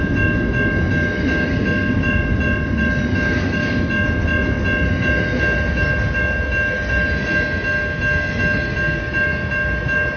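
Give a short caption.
A container freight train rolling past, its wagons giving a steady low rumble with occasional knocks from the wheels, while the level crossing warning bell rings on at a steady pitch the whole time.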